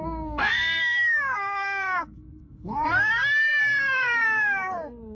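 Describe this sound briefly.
Two cats, an orange-and-white and a pale colourpoint, caterwauling at each other in a threat standoff.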